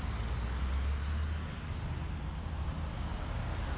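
Steady low vehicle and road-traffic rumble with a constant hiss of road noise.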